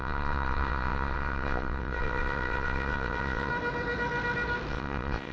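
Road traffic heard from a moving motorcycle, with a loud low rumble of wind on the helmet microphone. About two seconds in, a vehicle horn sounds steadily for nearly three seconds. The rumble cuts off abruptly near the end.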